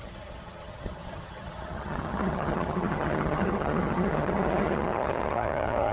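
Train passing close by at speed: a loud, steady rushing rumble of wheels on rails that builds from about two seconds in.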